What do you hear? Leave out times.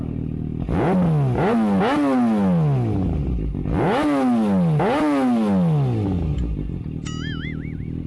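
Kawasaki ZX-6R inline-four revved through an Austin Racing titanium slip-on exhaust: a string of sharp throttle blips, each rising and falling in pitch, several in quick pairs.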